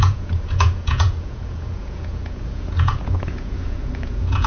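Computer keyboard keys being pressed in a few short groups of taps, with pauses between.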